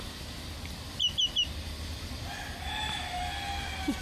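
A rooster crowing: one long, drawn-out call that starts just past halfway through, after three quick high chirps about a second in.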